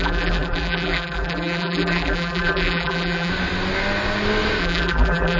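Snowmobile engine running under way on a trail, its note rising and easing slightly, with wind rumbling on the microphone.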